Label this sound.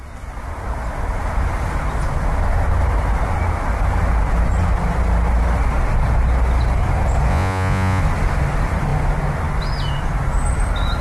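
ambience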